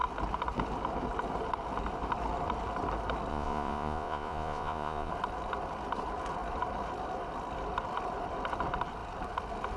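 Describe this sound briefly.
Recumbent trike rolling along pavement: a steady hum of tyres and drivetrain with frequent small rattles, picked up by a camera mounted on the trike's frame.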